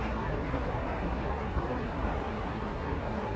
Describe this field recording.
Recorded during audio art workshops "Ucho Miasto" ("Ear City"):